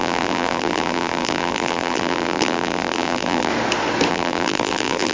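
Small plastic clicks and taps from a LEGO puzzle box being handled, its bricks knocking and sliding under the fingers. About a dozen scattered clicks, with a cluster of louder ones about three-quarters of the way through.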